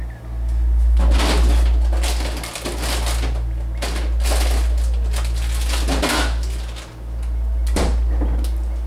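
Refrigerator door and crisper drawer being handled while packages of shredded cheese are rummaged through: irregular rustles and clatters, the loudest about six seconds in, then a sharp click about eight seconds in. A steady low hum runs underneath.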